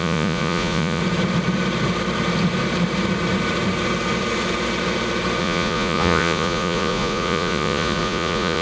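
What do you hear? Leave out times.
Small belt-driven metal lathe running steadily, its motor and drive giving a steady hum with fixed tones, while a center drill in the tailstock drill chuck is fed into a spinning bar of hot-rolled steel.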